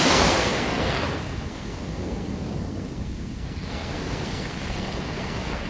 林投金沙灘, Huxi Township - Sound of the waves
In the beach, Sound of the waves
Zoom H2n MS +XY